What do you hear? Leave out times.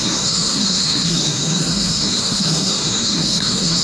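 Steady chorus of forest insects chirring in a continuous high trill.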